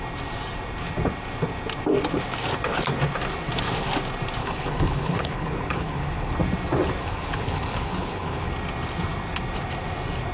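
Car driving slowly, heard from inside the cabin: a steady low rumble of engine and tyres, with scattered clicks and knocks, the loudest about one and a half and two and a half seconds in.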